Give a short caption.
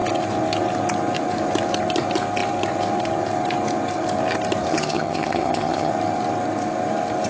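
Electric dough mixer running steadily while it kneads a wet, high-hydration dough, a machine hum with irregular clicks and slaps over it.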